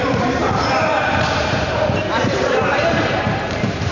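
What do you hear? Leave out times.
Basketball game sounds in a gym: the ball bouncing on the hardwood court, sneakers squeaking and players' voices echoing in the hall.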